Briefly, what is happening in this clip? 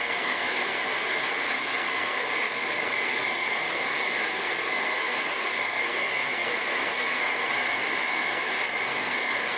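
Handheld hair dryer running steadily on its hottest setting, an even rush of air with a steady high whine, blowing on a vinyl sticker to soften its adhesive for peeling.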